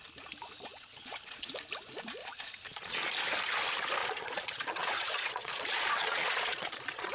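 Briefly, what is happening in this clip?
Dishes washed by hand in plastic basins: water sloshing and trickling, with small clinks of bowls and plates.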